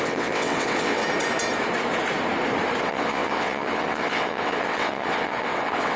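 VIA Rail passenger train moving away just after its last car has passed: a steady rolling rumble with scattered sharp wheel clicks over the rail joints, slowly fading.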